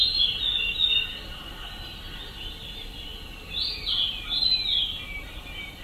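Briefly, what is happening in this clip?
Birds singing in short repeated high phrases.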